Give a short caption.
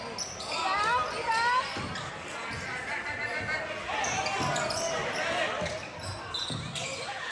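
A basketball bouncing on a hardwood gym floor amid continuous spectator chatter and calls, echoing in a large gymnasium.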